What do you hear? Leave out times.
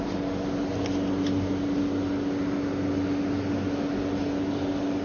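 Steady electrical hum of a supermarket's machinery.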